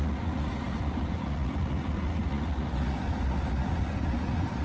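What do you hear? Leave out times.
Steady low rumble and hiss inside a car's cabin, with no distinct events.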